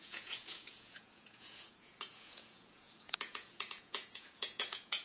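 Slurping noises from a spoon at first, then a rapid run of about a dozen sharp clinks as a metal spoon scrapes and taps against a ceramic bowl to scoop up Jell-O.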